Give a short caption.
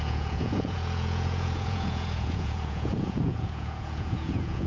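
Pickup truck engine idling.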